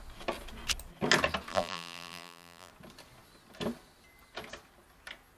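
Wires and plastic connectors being handled and worked loose at a refrigerator's compressor inverter: scattered light clicks and knocks, several close together at first, then single sharp ticks spaced out toward the end.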